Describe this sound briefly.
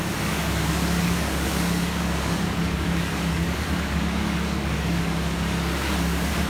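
Polaris RZR side-by-side's engine running at a steady low speed, a constant drone, over a steady rushing hiss from the tyres on the wet tunnel floor.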